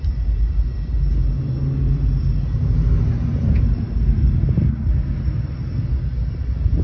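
Loud, uneven low rumble, with a faint steady hum in the middle of it.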